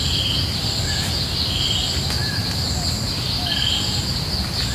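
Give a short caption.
Forest birds and insects: a steady high insect buzz and an insect chirping in even pulses.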